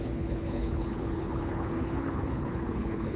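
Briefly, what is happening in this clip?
Street traffic on a wide city road: a steady low rumble of car engines and tyres, with cars passing now and then.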